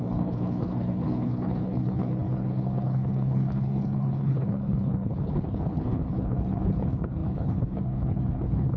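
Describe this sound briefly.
Aprilia RS660's parallel-twin engine through a Mivv Delta Race exhaust, running at motorway speed with wind rushing past.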